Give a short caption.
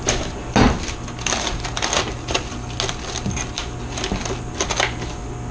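Plastic cling wrap being stretched and pressed around the rim of a stainless steel mixing bowl, giving irregular light crackles and clicks.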